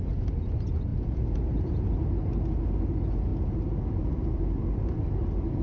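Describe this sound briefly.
Jet airliner cabin noise from a window seat while the plane rolls on the ground: a steady low rumble and drone from the engines and wheels, with a faint steady whine above it.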